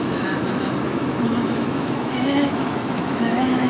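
A steady low rumbling noise, with a voice faintly holding a few low notes in the middle and again near the end.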